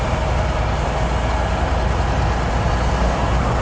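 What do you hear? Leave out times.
Heavy diesel engines of hydraulic excavators running steadily under load as they dig and load sand, with a constant low engine hum.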